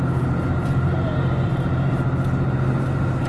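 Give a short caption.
JR Central Series 85 diesel railcar under way, its diesel engines running with a steady low drone, with wheel and rail noise, heard from inside the leading car.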